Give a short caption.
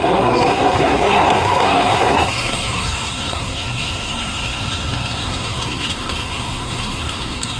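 Model trains and a toy Walt Disney World monorail running on a layout: small electric motors and wheels on track, with frequent light clicks.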